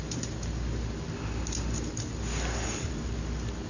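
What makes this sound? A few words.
kitten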